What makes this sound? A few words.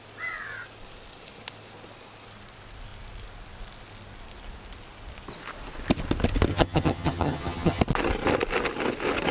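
metal bowl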